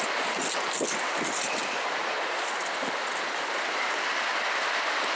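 Footsteps crunching on a gravelly dirt trail, with irregular scuffs and knocks, over a steady rush of running water from a creek.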